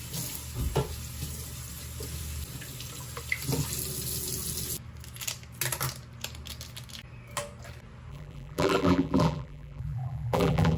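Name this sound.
water tap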